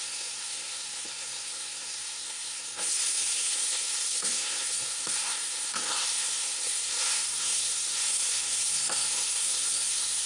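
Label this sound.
frying food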